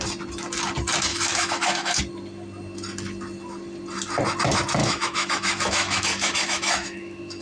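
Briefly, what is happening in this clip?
Kitchen knife sawing through crisp baked lavash rolls on a baking tray: crunchy scraping in a series of bursts with pauses between them.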